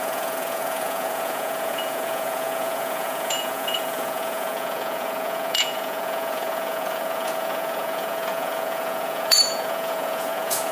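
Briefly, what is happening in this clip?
Milling machine running a face mill through a light facing cut on aluminium vise jaws: a steady spindle whine over the sound of the cut.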